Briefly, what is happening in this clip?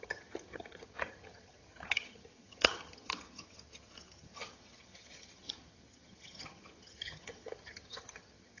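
Close-miked eating sounds of steamed snake: chewing and biting, with many small clicks and crackles as the snake's skin and bones are pulled apart by hand.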